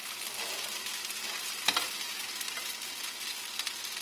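Spaghetti with red pesto and chickpeas sizzling steadily in a hot frying pan, with a single clink of a metal spoon about two seconds in.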